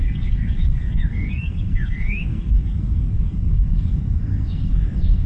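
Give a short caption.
Steady low rumble of open-air noise with the faint whine of a distant electric RC airplane's brushless motor.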